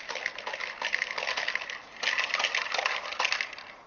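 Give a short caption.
Corn popper push toy rolled over grass, its plastic balls popping and rattling inside the clear dome in a fast clatter.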